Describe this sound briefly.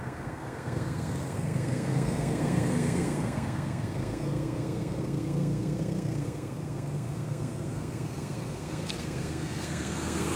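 Road traffic: engines running steadily.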